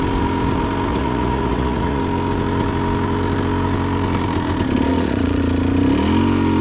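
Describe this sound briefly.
Dirt bike engine running steadily under the rider.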